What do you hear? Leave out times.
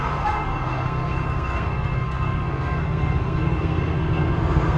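EMD F40PH-2 diesel locomotive hauling a commuter train on its approach, its engine rumble growing steadily louder as it nears. Underneath it, a grade crossing's warning bells ring steadily.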